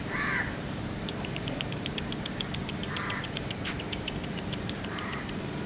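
Crows cawing: three short, harsh caws, with a fast run of faint high ticks, about six a second, through most of it.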